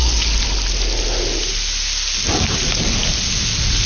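Whole herb-stuffed fish and corn sizzling on a hot gas grill over open flames, a steady crackling hiss, with a deep low rumble under it for roughly the first two and a half seconds.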